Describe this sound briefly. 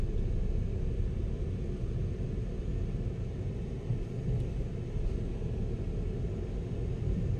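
Steady low rumble of a car's engine and tyres, heard from inside the cabin while driving along a concrete street.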